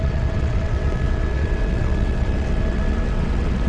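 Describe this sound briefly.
Helicopter in flight, heard from inside the passenger cabin: a loud, steady drone of rotor and engine with a deep low rumble and a thin, steady whine over it.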